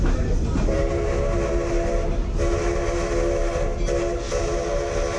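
Narrow-gauge steam locomotive's chime whistle blowing a chord of several tones in a few long blasts, starting about half a second in, over the low rumble of the moving train.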